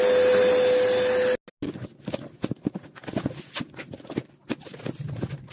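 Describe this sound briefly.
Kessler K-9998 cordless stick vacuum's motor running with a steady high whine.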